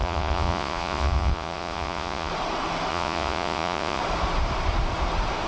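Tram running on rails: a steady rumble with a low hum and a few heavier low thuds.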